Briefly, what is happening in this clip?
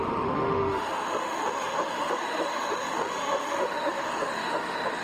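Engine sound of a 1/14-scale RC tracked loader, heard thin with no bass, like a small speaker, with a fast regular chug.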